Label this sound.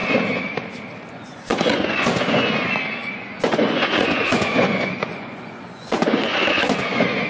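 fireworks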